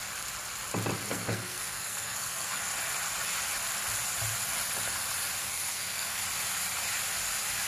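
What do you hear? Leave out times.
Minced meat and diced carrot sizzling steadily in a frying pan as they are stirred with a wooden spatula.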